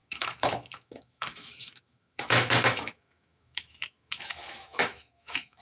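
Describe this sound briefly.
Small hard-plastic toy kitchen pieces (tiny pots, pans and cups) being set down one at a time on a table: a series of knocks and light clatters.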